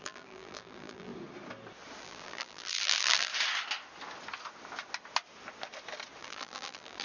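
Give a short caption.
Metal clinks, clicks and knocks of a portable sheet-metal wood stove being unpacked from its carry bag and assembled, with rustling of the bag and dry leaves.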